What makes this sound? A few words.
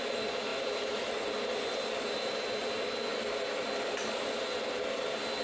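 hammer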